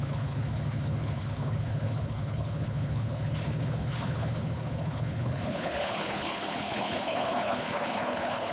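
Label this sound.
drag car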